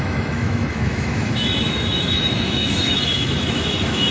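Steady low rumble of road traffic, with a thin high whistling tone that joins about one and a half seconds in and holds steady.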